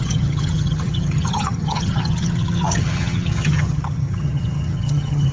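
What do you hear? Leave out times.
Liquid being poured and trickling into a vessel for karak tea.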